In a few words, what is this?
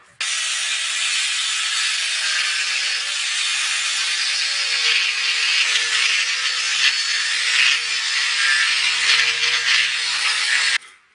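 angle grinder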